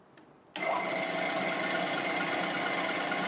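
Clausing vertical milling machine's spindle motor switched on about half a second in and then running steadily, a steady mechanical whine with several held tones.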